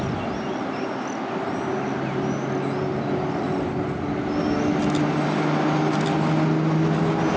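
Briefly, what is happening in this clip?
EP09 electric locomotive accelerating out of the station and passing close.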